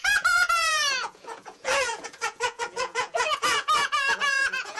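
Chicken squawking in one loud falling call, then cackling in a fast run of short notes, about five or six a second.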